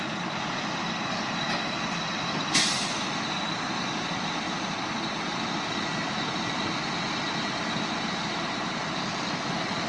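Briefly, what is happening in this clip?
Diesel engines of a Kenworth T800 semi truck and a farm tractor running steadily as the tractor's high-dump wagon is worked alongside the truck.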